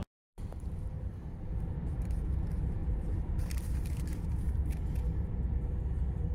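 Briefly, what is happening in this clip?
Car cabin noise while driving: a steady low rumble of engine and tyres on the road.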